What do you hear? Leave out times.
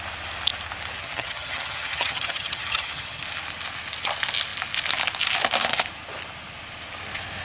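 Gritty crunching and crackling on a boat-launch ramp as a Chevrolet S-10 pickup rolls slowly down it, over the truck's low, steady engine hum.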